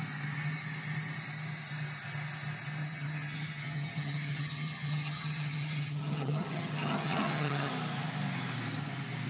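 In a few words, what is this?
car engine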